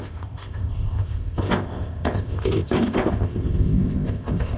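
Steady low rumble of road traffic, with faint voices in the background and a few light knocks.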